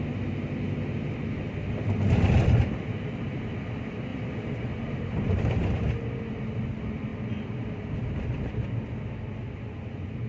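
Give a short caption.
Steady low rumble of a car's engine and tyres on a wet road, heard from inside the cabin while driving.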